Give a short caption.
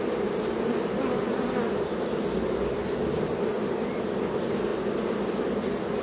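Honeybees buzzing steadily around an opened hive: a dense, even hum.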